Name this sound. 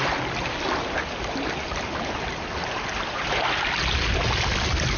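water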